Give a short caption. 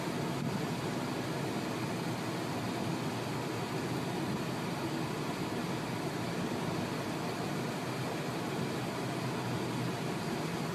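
Steady road and engine noise inside a moving car's cabin.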